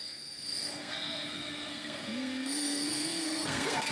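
Construction hoist machinery running with a steady high whine that drops out about a second in and returns, while a lower tone rises slowly. A loud brief rush of noise comes near the end.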